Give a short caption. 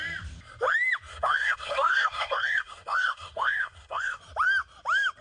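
Turkeys calling.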